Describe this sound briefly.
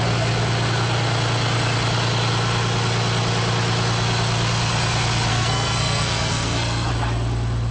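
Fishing trawler's engine running loudly and steadily with a deep, unchanging hum, heard close from inside the hull.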